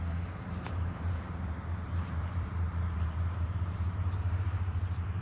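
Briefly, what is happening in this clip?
Wind buffeting the phone's microphone: a steady low rumble that flutters in loudness.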